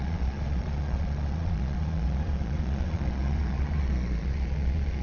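Amtrak P42DC diesel-electric locomotive running close by, its diesel engine giving a steady, loud low rumble.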